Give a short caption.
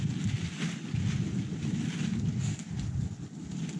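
Gusty wind rumbling on the microphone over the steady hiss and scattered crackles of a charcoal grill.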